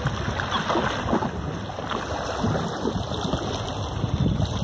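Wind buffeting the microphone over small waves lapping on the lakeshore: a steady, uneven noise that is heaviest in the low rumble.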